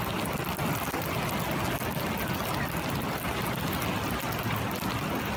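Rain falling on a stream and its pools: a steady hiss pricked with scattered sharp drop ticks, over the low rush of flowing water.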